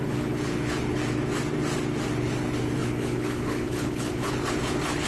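Paintbrush scrubbing chalk-type paint into thick upholstery fabric in quick, even back-and-forth strokes, faint at first and growing louder, over a steady low hum.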